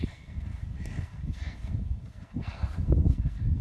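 Wind buffeting the microphone as a low, uneven rumble that grows louder in the last second, with footsteps trudging through soft sand.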